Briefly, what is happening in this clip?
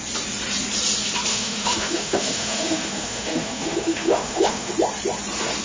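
Noodle eating sounds.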